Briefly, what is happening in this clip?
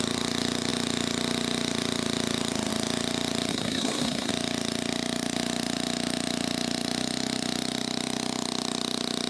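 Conley 120 DOHC four-stroke model glow engine turning a wooden propeller.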